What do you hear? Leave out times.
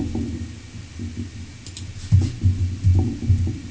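Computer keyboard typing in short, irregular runs.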